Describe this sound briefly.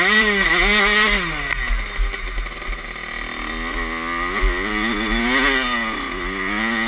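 Kawasaki KX65 two-stroke dirt bike engine with a Pro Circuit expansion pipe and silencer, revving up and down as the bike is ridden.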